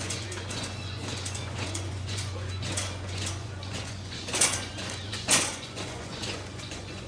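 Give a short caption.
Wire supermarket shopping cart rattling and clattering as it is pushed along.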